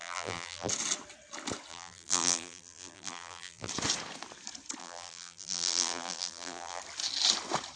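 Rubber boots wading through thin ice into shallow water: irregular splashes and sloshing, one step every second or two, as the ice breaks under each step.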